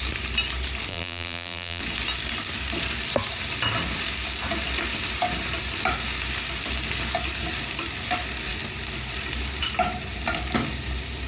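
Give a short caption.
Onion, ginger, garlic and curry leaves sizzling in hot oil in a stainless steel pot, with a metal spatula scraping and clicking against the pot as they are stirred. The sizzle eases a little over the stretch.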